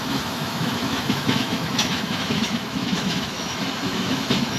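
Vintage railway passenger coaches rolling slowly into the station, with a steady rumble and their wheels clicking over rail joints.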